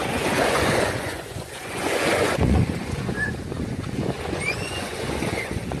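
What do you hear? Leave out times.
Small sea waves washing up and draining back over a shell beach, with wind buffeting the microphone.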